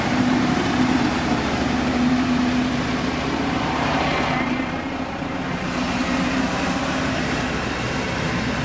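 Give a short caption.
Diesel engine of a SANY STG190C-8S motor grader running steadily under load, with gravel grinding and scraping under its blade. A Sakai road roller's engine is also running.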